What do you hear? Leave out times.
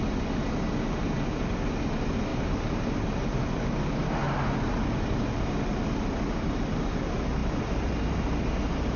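Steady road traffic noise: a continuous low rumble with hiss and no distinct events.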